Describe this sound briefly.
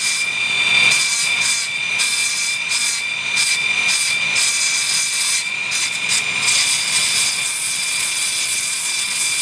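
Homemade hand drill with a 555 DC motor running at high speed with a steady high whine.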